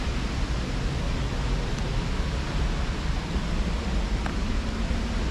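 Waterfall: a steady rush of falling water, an even hiss without breaks.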